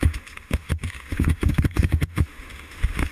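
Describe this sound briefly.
Snow rushing and scraping under the rider while descending a ski slope, with wind buffeting the camera's microphone. There are frequent irregular knocks and thumps throughout.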